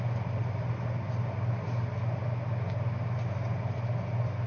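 Steady low hum with faint rustles and light ticks of trading cards being handled and sorted by hand.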